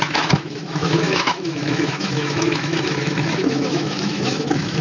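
Tap water running into a stainless steel kitchen sink as a dish and hands are rinsed under it, settling into a steady flow about two seconds in. A single sharp knock sounds about half a second in.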